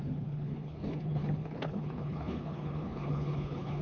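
HGV lorry's diesel engine running steadily as it rolls slowly along, heard from inside the cab: a steady low hum with scattered light clicks and rattles.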